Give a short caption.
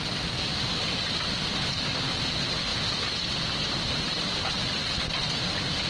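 Heavy thunderstorm downpour of driving rain and hail: a steady, loud hiss with scattered sharp ticks of hailstones striking.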